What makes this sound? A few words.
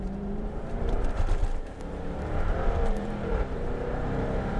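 car engine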